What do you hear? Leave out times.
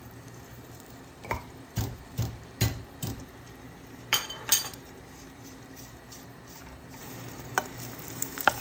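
Beaten egg frying faintly in oil in a frying pan, with scattered taps and scrapes of a wooden spatula against the pan as the egg is broken up and scrambled.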